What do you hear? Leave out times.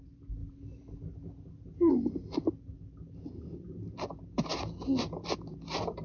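A child's wordless play noises.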